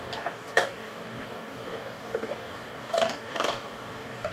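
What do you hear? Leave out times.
White Labrador crunching and chewing a Milk-Bone dog biscuit: scattered, irregular crunches and mouth clicks.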